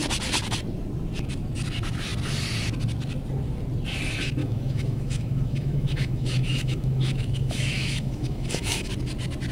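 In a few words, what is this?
oil pastel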